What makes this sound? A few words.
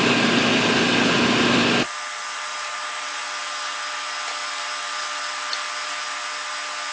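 machine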